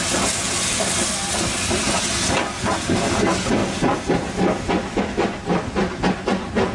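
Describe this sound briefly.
USATC S160 2-8-0 steam locomotive passing close, its steam hiss growing steadily louder as it nears.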